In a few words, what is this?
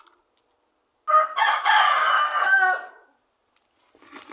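rooster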